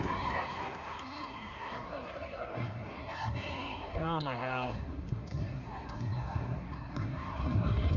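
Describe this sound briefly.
Basketball dribbled on a hardwood gym floor amid the chatter and shouts of spectators and players.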